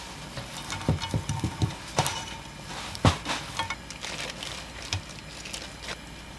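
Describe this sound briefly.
Kitchen handling sounds: bean sprouts tipped from a stainless mesh strainer into a frying pan, and napa cabbage leaves laid over them by hand.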